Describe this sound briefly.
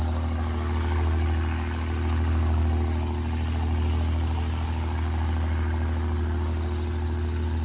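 Insects chirring in a steady, fast-pulsing high trill over a steady low hum.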